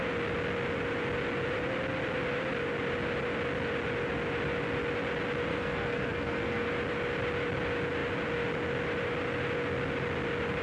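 Harsh noise wall recording: a dense, unchanging mass of distorted noise at constant loudness, with one steady mid-pitched tone held through it that steps up slightly near the end.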